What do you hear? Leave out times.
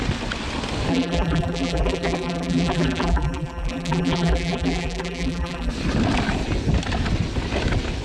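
Mountain bike descending a dirt singletrack: wind buffeting the microphone with a heavy rumble, tyres rolling over dirt and rocks, and the bike clattering over bumps.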